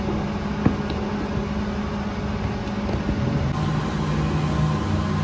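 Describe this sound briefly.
Steady mechanical hum of bakery machinery, such as fans and the oven's burner, with a few faint knocks from dough being handled.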